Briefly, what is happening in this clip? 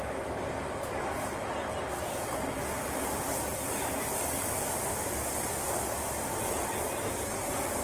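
Singapore MRT East-West Line train running, heard from inside the carriage: a steady rumble with a steady hum.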